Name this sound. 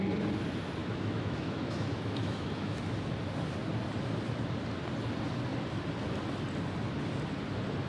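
station ambience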